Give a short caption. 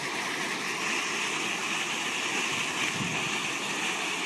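Tiered water fountain splashing, a steady rush of falling water.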